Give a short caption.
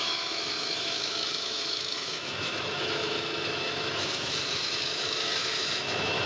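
A few knocks.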